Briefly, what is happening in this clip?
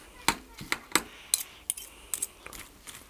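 Two metal forks clicking and scraping against a stainless steel tray while shredding smoked pork neck into pulled pork.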